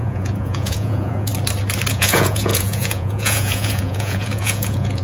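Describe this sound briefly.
Knife blade sliding under a brownie square on baking paper, scraping and crinkling the paper as the piece is lifted out.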